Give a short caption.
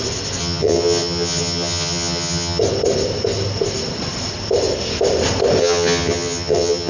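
Whiteboard marker writing on a whiteboard: irregular short squeaks and scratches of the felt tip as letters are drawn, about a dozen strokes, over a low steady room hum.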